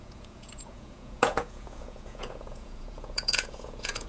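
Light metal clinks and taps from small spinning-reel parts and a machined-aluminum bearing checker being handled: a couple of knocks about one and a half seconds in, then a quick run of clicks near the end.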